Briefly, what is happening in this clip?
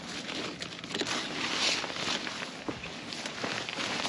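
Footsteps and rustling through a zucchini patch, with handling of a wooden harvest crate; a few dull thumps along the way.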